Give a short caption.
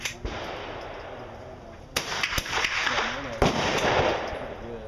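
Remington .22 pump-action rifle firing.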